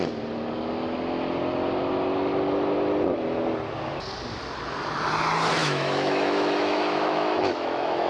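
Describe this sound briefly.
Aston Martin Vantage's twin-turbo V8 accelerating hard through the gears, its pitch climbing and dropping back at each upshift.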